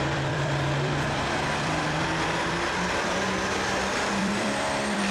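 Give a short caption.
John Deere 4430 Classic Super Stock pulling tractor's turbocharged diesel engine running hard under full load as it pulls the sled down the track.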